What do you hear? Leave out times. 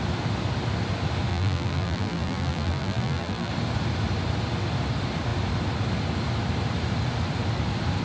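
EH500 electric locomotive's cooling blowers running with a loud, steady rush as the locomotive starts to pull away.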